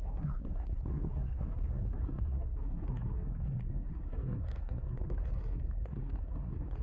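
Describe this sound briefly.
Atlas V 551 rocket at liftoff and ascent, its RD-180 main engine and five solid rocket boosters making a very loud, steady rumble with crackling.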